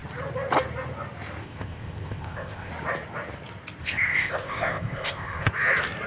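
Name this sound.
crow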